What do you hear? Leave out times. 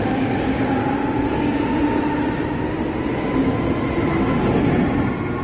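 Electric S-Bahn train running through the station.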